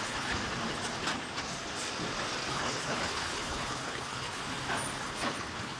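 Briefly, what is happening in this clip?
Diesel engine of a Mercedes-Benz SK 3535 dump truck running steadily while its Meiller tipper body unloads soil, with scattered clanks and knocks.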